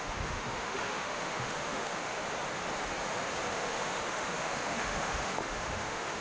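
River water rushing steadily.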